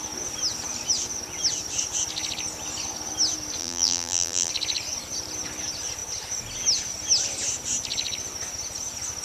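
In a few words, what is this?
insects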